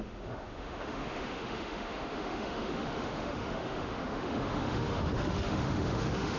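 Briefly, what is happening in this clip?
Sea waves surging and breaking against the boulders of a rocky breakwater, the water foaming between the rocks, rising and falling in swells. Wind rumbles on the microphone underneath.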